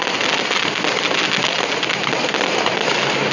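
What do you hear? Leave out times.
Fireworks display.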